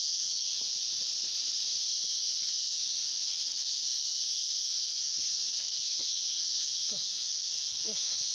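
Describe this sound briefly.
A dense, steady chorus of insects: a high, shrill hiss that holds without a break.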